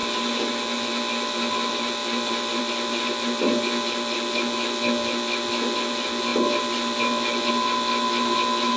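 Mini Tesla coil kit running: a steady electrical hum made of several fixed tones, with a few faint short bumps.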